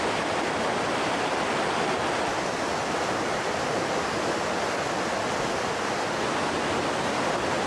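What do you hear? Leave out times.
Waterfall in a mountain valley rushing steadily with loud, even water noise. The level steps up or down slightly a few times.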